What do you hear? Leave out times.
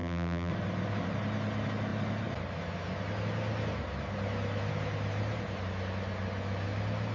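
Tank engine running with a steady low rumble.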